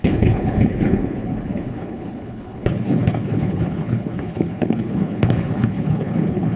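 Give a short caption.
Aerial firework shells of a fireworks salute bursting.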